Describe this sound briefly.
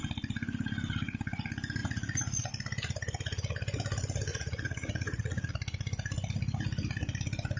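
Small tracked piling rig's engine running steadily as the machine travels and works.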